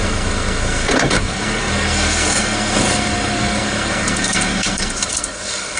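A Toyota Corolla's four-cylinder engine idling in the cabin, with a loud clunk about half a second in and a few sharp clicks near the end, where the engine rumble falls away.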